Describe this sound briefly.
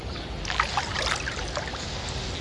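Kayak paddle strokes in calm water: dips, drips and small splashes over a steady low rumble.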